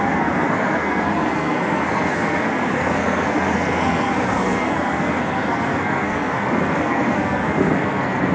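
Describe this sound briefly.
Steady outdoor street noise of road traffic and wind on the microphone.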